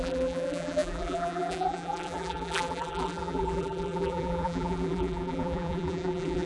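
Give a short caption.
Berlin S-Bahn electric train accelerating away from a station, heard from inside the carriage.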